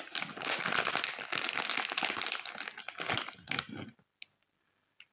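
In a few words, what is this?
plastic packaging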